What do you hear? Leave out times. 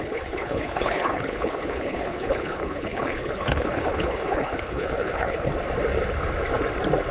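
Underwater ambience picked up by a GoPro in its waterproof housing: a steady, muffled hiss of moving water with scattered faint clicks.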